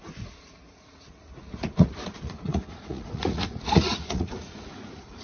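Irregular knocks and clatter from handling a heavy battery enclosure during installation, with two sharp knocks about two and four seconds in.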